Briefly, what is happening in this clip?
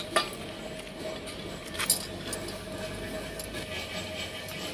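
Bolts and steel parts of a power weeder's handle mount clinking as they are handled and fitted.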